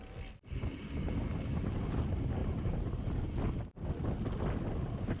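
Wind buffeting the microphone of a camera on a moving mountain bike: a steady, loud low rumble, broken twice by sudden brief gaps.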